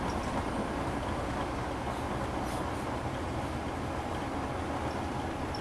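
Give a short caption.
Cummins ISL9 diesel engine of a transit bus running under way, with road and tyre noise, heard from inside the passenger cabin.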